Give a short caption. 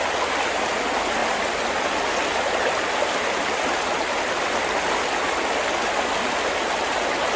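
Steady, even rush of flowing water, a stream ambience.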